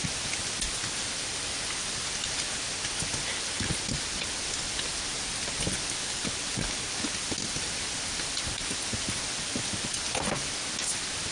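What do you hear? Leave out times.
Scattered light clicks and knocks at irregular intervals as a plastic-and-rubber Bluetooth speaker housing is handled and small screws are taken out of its underside.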